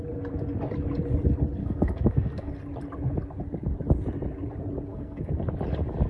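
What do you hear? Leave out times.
Water splashing and sloshing in a boat's live well as a stream of water pours in and hands move a smallmouth bass under the surface, with many small splashes.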